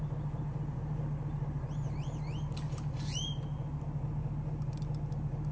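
A steady low hum, like a vehicle engine idling close by. Bird chirps come through about one and a half to two seconds in, then a rising whistle about a second later. A few faint clicks sound near the end.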